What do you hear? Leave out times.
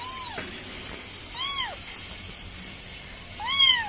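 Young kitten mewing.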